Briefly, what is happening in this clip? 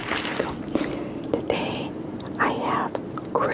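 Close-miked whispering.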